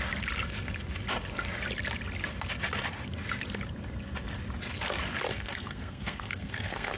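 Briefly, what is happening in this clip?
Dry sand-cement block crumbled by hand over a tub of water: gritty crunching as it breaks, with sand and small lumps trickling and splashing into the water in uneven spurts.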